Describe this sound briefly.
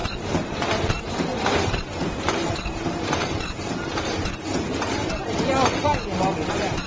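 Automatic disposable face-mask making machine running, its mechanism clattering with a dense, steady run of clicks and knocks. Voices can be heard faintly in the background.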